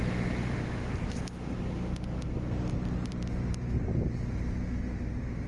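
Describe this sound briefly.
Thermo King trailer refrigeration unit's small diesel engine running steadily at a constant speed, with a strong low hum.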